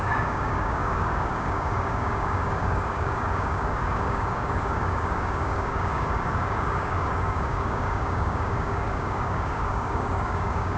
I decided to capture the natural sound of a morning in Amherstburg. I chose to record in the middle of a field to eliminate artificial sound from people.